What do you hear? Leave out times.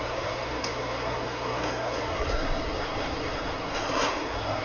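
Metal spoon clinking and scraping against a glass mixing bowl while stirring, with scattered light clinks.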